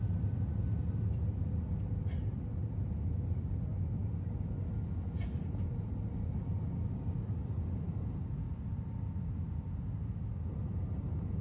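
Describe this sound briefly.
Steady airliner cabin noise on approach, with the flaps extended: a loud low rumble of engines and airflow.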